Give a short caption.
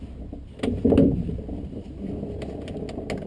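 Handling noise of an aircraft seat harness being fastened: irregular rustling of straps and clothing with scattered metallic clicks and knocks, a few of them sharper.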